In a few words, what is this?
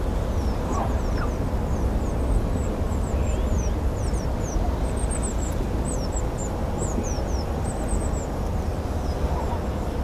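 birds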